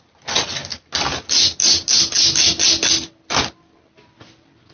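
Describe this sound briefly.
Dry, crisp baked rusks crackling and crunching as they are handled and broken apart by hand. The sound comes in bursts of rapid sharp cracks with short pauses between.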